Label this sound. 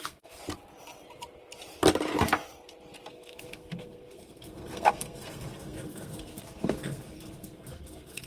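cordless drill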